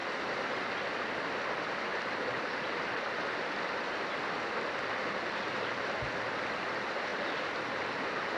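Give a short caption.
Rushing creek water, a steady rush.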